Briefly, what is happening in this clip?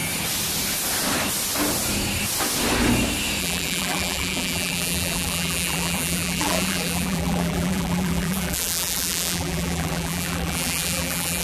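Vacuum forming machine making plastic seedling cell trays.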